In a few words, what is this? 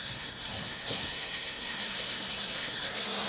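RC car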